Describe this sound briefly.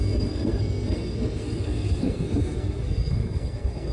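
Taiwan Railway EMU3000 electric multiple unit standing at the platform with its doors closed.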